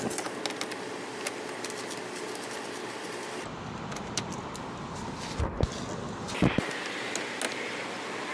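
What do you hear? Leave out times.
Scattered, irregular metallic clicks and clinks of a hand ratchet and socket working screws loose on the underside of a car's front bumper, over a steady background hiss.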